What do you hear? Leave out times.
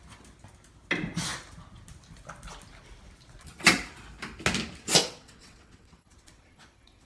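Shih Tzu making short excited whimpers and snuffles, several separate bursts, while greeting the cats nose to nose.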